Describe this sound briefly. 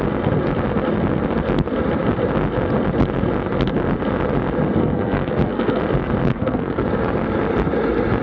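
Wind buffeting the microphone of a bike-mounted action camera at about 50 km/h, mixed with road and tyre rumble, with a few scattered sharp clicks.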